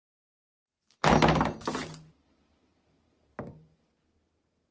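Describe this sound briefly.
A rusted steel ring wrench knocking onto a wooden workbench.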